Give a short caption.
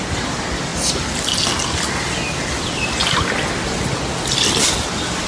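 Water poured from a plastic jug into a small measuring cup and tipped into a blender jug, heard as a few short faint trickles.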